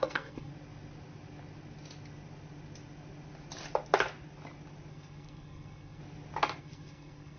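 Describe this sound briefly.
Plastic food containers and packaging handled and set down on a kitchen countertop: a scattering of light clicks and knocks.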